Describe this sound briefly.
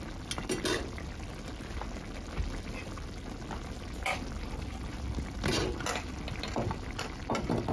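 Chicken curry sizzling and simmering in a stainless steel pot as its liquid cooks down.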